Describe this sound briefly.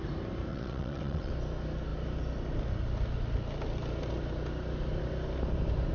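Engine and road noise from a moving motor vehicle: a steady low rumble while riding.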